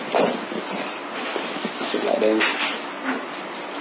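Chalk drawing on a blackboard: a sharp tap about a third of a second in, then light scratchy strokes. A short low voiced murmur comes about halfway through.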